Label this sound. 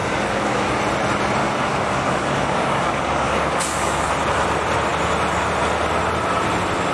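truck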